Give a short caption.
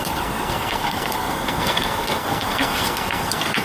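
Wooden mobile chicken coop on wooden wagon wheels being hauled by hand over grass.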